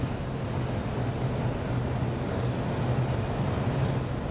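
Steady flight-deck noise of an Airbus A320 on approach: an even rush of air with a low hum underneath.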